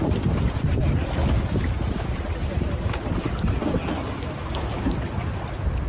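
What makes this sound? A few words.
wind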